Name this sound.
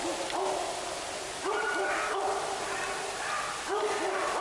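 dog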